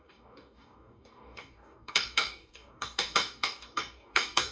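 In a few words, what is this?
cutlery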